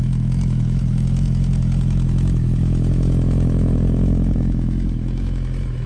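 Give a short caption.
Suzuki GSX-R1000R's inline-four engine idling steadily, warming up after a cold start.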